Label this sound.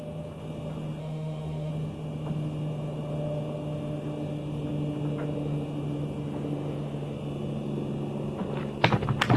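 motor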